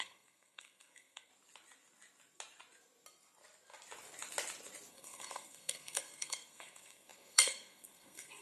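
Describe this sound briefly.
Metal spoon clinking and scraping against a glass mixing bowl while stirring oil into flour for batter.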